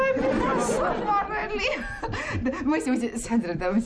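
Only speech: a man and a woman in conversation, opening with a high-pitched exclamation.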